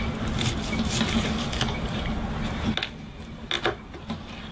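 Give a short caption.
Knife slicing through a seared ribeye steak on a wooden cutting board: scattered sharp clicks and taps as the blade cuts the crust and meets the board.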